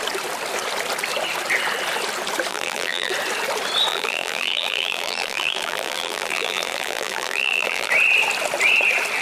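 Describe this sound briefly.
Steady sound of running water, like a flowing stream, with small birds chirping in short bursts of quick notes now and then.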